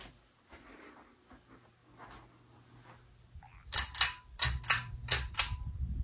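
Ceiling fan pull-chain switch clicking as the chain is tugged to step through the fan speeds: about six sharp clicks in quick pairs, starting about three and a half seconds in, over a low rumble.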